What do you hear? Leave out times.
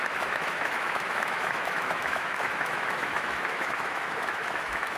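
Audience applauding.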